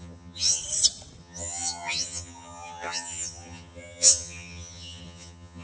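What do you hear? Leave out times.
Macaques calling: a string of short high squeals and arching chirp-like calls at irregular intervals.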